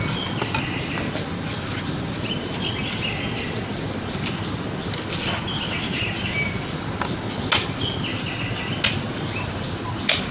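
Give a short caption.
Machete chopping giant taro: a few sharp single knocks, spread apart.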